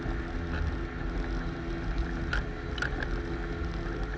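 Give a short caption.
Motorboat engine running steadily under way while towing a tube, with the wake's water rushing behind.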